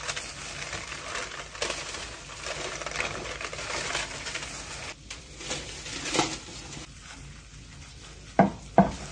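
Aluminium foil crinkling and crackling as it is peeled off a roasted roll. The sound drops away about five seconds in, and near the end come two sharp knocks of a knife cutting down onto a wooden cutting board.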